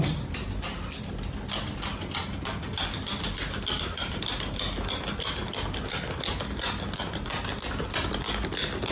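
A steady run of light, sharp clicks, about three to four a second, some louder than others, stopping just before the end.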